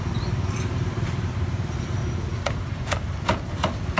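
Cleaver chopping roast meat on a round wooden chopping block: five sharp chops, about 0.4 s apart, in the second half. Under them runs a steady low engine hum.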